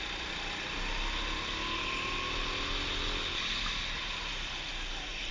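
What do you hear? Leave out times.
Go-kart engine heard from on board, its pitch repeatedly rising under acceleration and falling back as the throttle lifts, over steady wind and track noise, with a few sharp knocks.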